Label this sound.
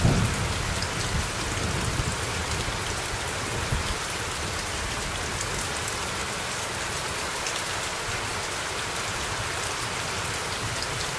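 rain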